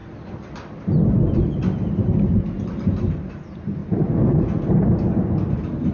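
Thunder rumbling, starting abruptly about a second in and swelling again about four seconds in, over falling rain.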